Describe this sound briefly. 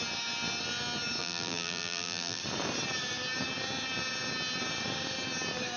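Harbor Freight Bauer 4.5-inch, 8-amp, 11,000 RPM angle grinder with an abrasive wheel cutting and grinding into thick steel, roughly 5/16 inch. The motor and wheel make a continuous high whine whose pitch wavers as the wheel bites into the metal.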